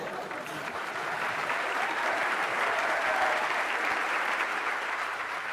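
Large audience applauding: dense, steady clapping that swells a little through the middle and eases off near the end.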